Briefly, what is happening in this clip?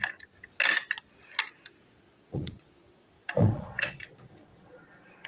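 Scattered small clicks and taps of a toy locomotive's plastic body and metal-axled wheelsets being handled and fitted together by hand.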